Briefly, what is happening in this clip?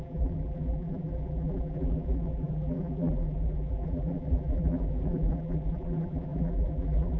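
A car engine accelerating hard at full throttle through the gears. Its pitch climbs and drops back at each upshift.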